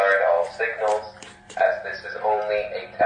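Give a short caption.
A recorded voice over a building public-address speaker, announcing a test of the fire alarm system. A few sharp clicks come through it from a small dog crunching dry food at its bowl.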